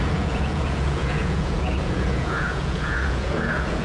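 Distant Boeing 737-700's CFM56 turbofan engines at takeoff thrust, a steady low rumble as the jet rolls and rotates. A bird calls repeatedly over it, about twice a second through the second half.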